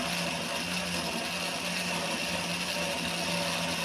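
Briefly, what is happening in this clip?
Countertop electric blender running steadily, puréeing tomato, onion, garlic and red pepper into a thick sauce: a steady motor whir with a low hum.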